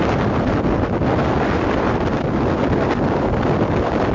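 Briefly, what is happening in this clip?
Strong wind buffeting the microphone.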